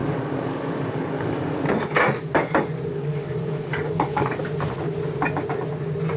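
Plates and dishes clattering as they are set down on a table: a few sharp knocks about two seconds in, then lighter clinks, over a steady low machinery hum.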